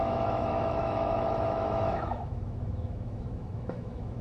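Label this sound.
tire inflator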